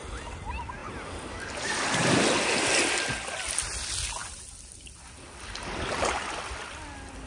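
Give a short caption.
Small waves breaking and washing in the shallows right at the microphone.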